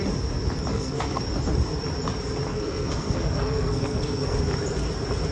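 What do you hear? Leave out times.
Insects, crickets by the sound of it, chirring steadily at one high pitch.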